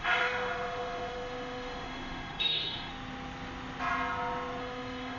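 A large bell struck twice, about four seconds apart, each stroke ringing out slowly over a steady hum left from earlier strokes. A short, brighter metallic clang comes about two and a half seconds in.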